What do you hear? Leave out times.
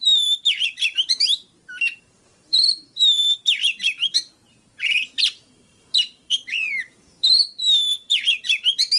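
Oriental magpie-robin singing: a rapid stream of varied, sweet whistled phrases, broken by short pauses.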